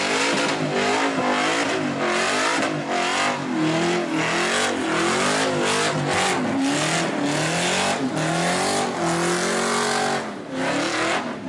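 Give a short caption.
V8 Holden Commodore doing a burnout: the engine held at high revs, pitch surging up and down, with tyre noise from the spinning rear wheels.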